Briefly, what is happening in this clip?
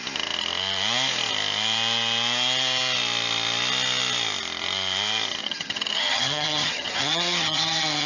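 Husqvarna gas chainsaw on an Alaskan-style chainsaw mill, ripping a Paulownia log lengthwise into a board.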